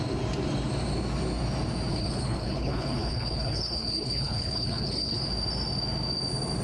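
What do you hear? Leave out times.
KRL commuter electric train running on steel rails.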